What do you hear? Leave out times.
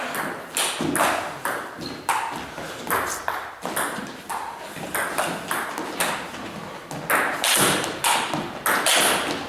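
Celluloid-style table tennis ball being hit back and forth in a rally, a string of sharp clicks as it strikes the rubber bats and bounces on the table.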